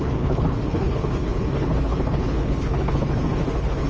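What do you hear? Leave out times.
Helicopter engine and rotor running steadily: a constant loud drone with a steady low hum.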